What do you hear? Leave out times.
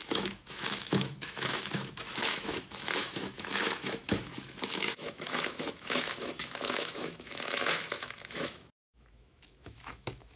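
Hands squeezing and pressing a large mound of fluffy blue slime, giving dense, continuous crackling and popping as air pockets burst.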